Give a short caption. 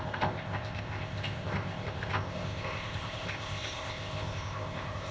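Diesel engine of a hydraulic excavator running steadily, a low rumble with a fine, even pulse.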